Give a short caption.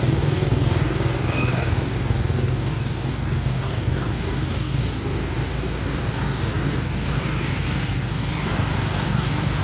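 An engine running steadily.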